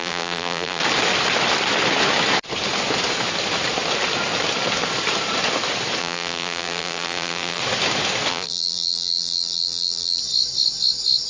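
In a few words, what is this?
insects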